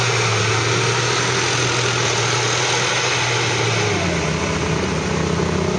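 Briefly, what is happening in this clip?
Several ATV (quad) engines idling, their pitch stepping up and down as the throttles are blipped.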